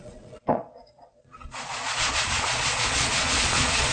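Starch-coated tapioca pearl dough balls rolling and rattling together in a tray of tapioca starch as the tray is shaken, a rapid dry rustling. A single knock comes just before it, about a second in.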